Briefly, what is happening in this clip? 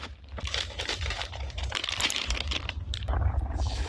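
Close-miked hot-pot eating sounds.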